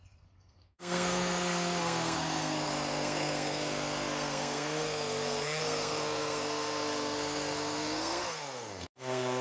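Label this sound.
chainsaw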